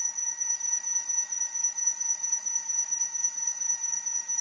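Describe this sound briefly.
Line boring bar turning in an excavator bracket's pin bore, its cutting tool boring through weld. A few light clicks and taps come first.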